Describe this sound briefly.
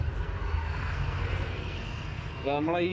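A road vehicle passing by: a steady rush of engine and tyre noise with a low rumble that fades slowly.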